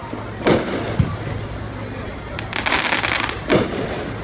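Aerial firework shells bursting. There is a loud boom about a second in and another near the end, a weaker thump just after the first, and a run of rapid crackling between them.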